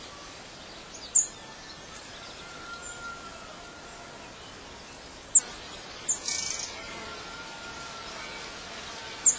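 Bird ambience: four short, high, sharp chirps spread through, with a few faint drawn-out whistles over a steady background hiss.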